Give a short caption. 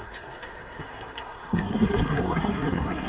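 Scuba diver breathing through an Atomic regulator.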